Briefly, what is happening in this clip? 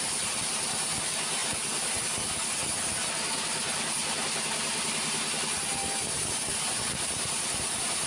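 Large vertical band saw running and ripping a log lengthwise: a steady, continuous high hiss from the blade cutting wood over the low, even hum of the machine's drive.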